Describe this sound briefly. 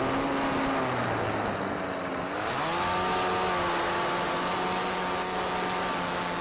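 Electric motor and propeller of a 1.5 m Eagle Wing RC plane in flight, a continuous whine whose pitch wavers, steadies.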